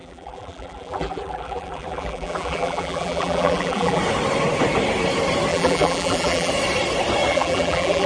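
Seibu 30000 series electric train running in round a curve into the station platform, growing much louder from about a second in as it nears and passes. Under the wheel and rail rumble there is a steady whine.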